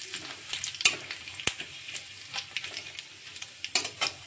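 Cumin seeds and bay leaves sizzling and crackling in hot mustard oil in a kadai, stirred with a metal spatula. A few sharp clicks stand out, loudest about a second in and near the end.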